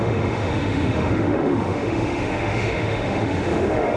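Fighter jet's engine noise, loud and steady, as the jet flies a display manoeuvre, with a faint high whine above the noise.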